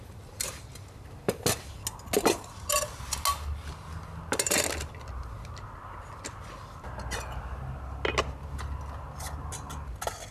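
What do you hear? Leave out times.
Metal camp cookware and utensils clinking and knocking in scattered, irregular taps.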